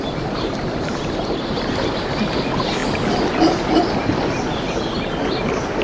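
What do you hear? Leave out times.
Mantled howler monkeys calling: a steady rough roar.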